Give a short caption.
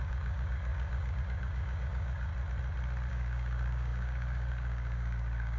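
Farmall tractor's four-cylinder engine idling steadily in the cold.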